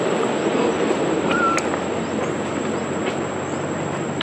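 Outdoor forest ambience: a steady high-pitched insect drone over a soft background hiss. A short chirp comes about one and a half seconds in, and a sharp click near the end.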